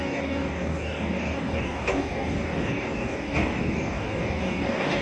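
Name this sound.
excavator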